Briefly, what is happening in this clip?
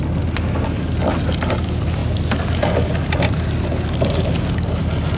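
A gill net being hauled by hand into a small wooden boat, water splashing and dripping off the wet mesh, over the steady low hum of an idling boat engine.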